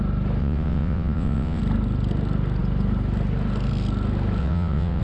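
Outboard motor of a small skiff running steadily underway, an even low drone with no change in speed.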